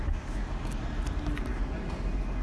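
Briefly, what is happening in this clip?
Steady low background hum of a café interior, with a few sharp knocks.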